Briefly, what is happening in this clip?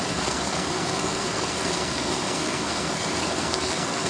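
Steady rumbling hiss with faint steady tones from the denatured-alcohol stove's flame and the water in the titanium kettle, heating up to a rolling boil.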